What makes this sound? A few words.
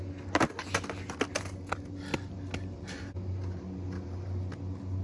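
engine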